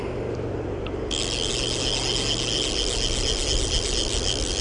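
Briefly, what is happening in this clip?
Wind rumbling on the microphone over the steady rush of river riffles.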